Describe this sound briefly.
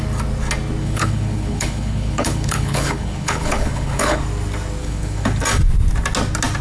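Metal soundbar mounting bars being slid into their brackets and handled: irregular clicks, clinks and scrapes of metal parts.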